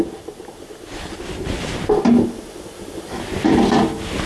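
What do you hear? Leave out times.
Metal clanks with short ringing, several separate knocks: a steel quench can's foot-pedal lid opening and tongs knocking against the can as a red-hot Pulaski head is dipped into quenching oil.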